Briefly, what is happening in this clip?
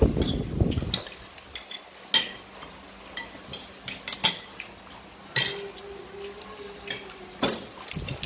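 Tableware clinking during a meal: metal spoons tapping and scraping on ceramic bowls and plates, in many short clicks.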